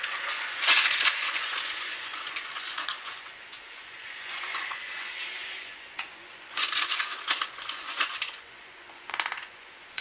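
Paper flour bag crinkling and rustling in several bursts as it is opened and handled, with a measuring cup scooping flour and tipping it into a metal flour sifter.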